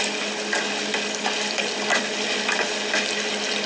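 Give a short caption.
Slices of pork deep-frying in a pot of vegetable oil over low-to-medium heat: a quiet, steady sizzle broken by scattered sharp pops and clicks as tongs turn the pieces.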